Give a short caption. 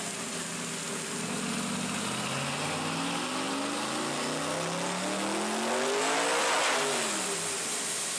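Off-road race buggy's engine under load on a chassis dyno during a power pull.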